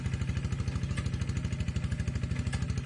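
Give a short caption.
Quick G1000 hand tractor's single-cylinder diesel engine running steadily under load while it ploughs wet, sticky paddy mud, with the rapid pulse of a single-cylinder engine.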